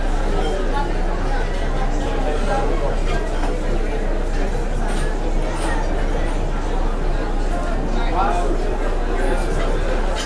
sea room, Novigrad, Croatia - beating heart, murmur of people outside
16 July 2014, 21:17